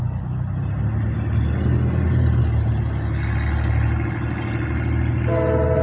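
Approaching CSX freight train's diesel locomotives rumbling in the distance, slowly growing louder. About five seconds in, the locomotive horn starts a long, steady chord, which is the loudest sound.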